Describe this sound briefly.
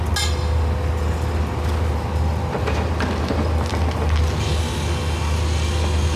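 Building-site sound: a steady low engine hum runs throughout.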